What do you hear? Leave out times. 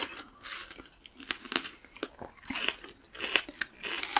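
Two people biting into and chewing crisp unripe green plums, close to the microphone: irregular sharp crunches and wet chewing.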